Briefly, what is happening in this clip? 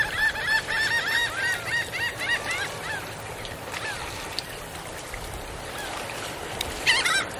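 Waterfowl honking.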